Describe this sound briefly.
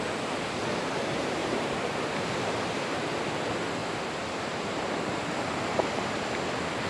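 Steady rushing outdoor noise of wind and small waves on a lakeshore.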